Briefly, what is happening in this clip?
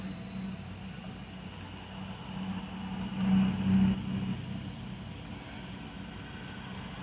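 Steady low engine hum.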